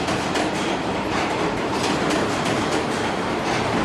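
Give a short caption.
R160A-1 subway train running along the station track.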